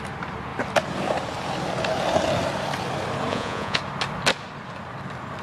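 Skateboard wheels rolling on concrete, with sharp clacks of the board against the ground: one about a second in, then a quick run of three clacks around four to four and a half seconds, the last the loudest.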